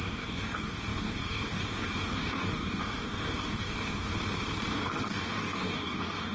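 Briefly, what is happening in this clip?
Light aircraft's engine running steadily at low power, heard from the cockpit, as an UrbanAir Samba XXL lands and rolls out.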